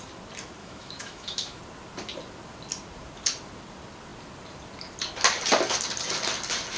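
Crinkling plastic wrapper on a small food item being handled, a dense crackle that lasts about two seconds and starts about five seconds in. Before it, a few faint scattered clicks.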